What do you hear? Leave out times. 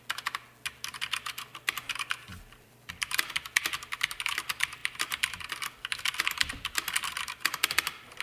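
Fast continuous typing on Durgod K320 TKL mechanical keyboards.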